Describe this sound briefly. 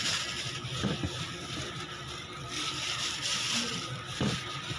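Raw chicken pieces being massaged with minced garlic by a hand in a plastic glove, in a plastic basin: soft wet squishing over a steady hiss, with three short knocks.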